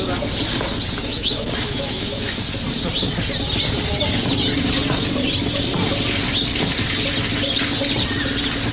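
Outdoor street ambience with many small birds chirping continuously, and a low steady hum that comes in about halfway.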